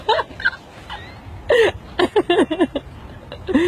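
A person's voice in short bursts, in three groups: at the start, in the middle and near the end.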